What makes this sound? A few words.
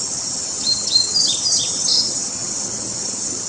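bird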